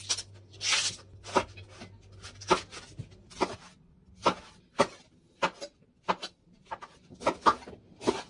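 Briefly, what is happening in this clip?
Santoku knife chopping vegetables (onion, bell pepper) on a wooden cutting board.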